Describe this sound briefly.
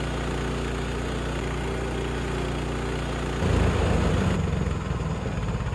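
Harbor Freight portable band sawmill's gas engine running steadily as the band blade is pushed through a log, squaring it into a cant.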